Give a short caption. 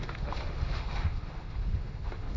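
Strong wind buffeting the microphone on open water, a steady low rumble that flutters up and down.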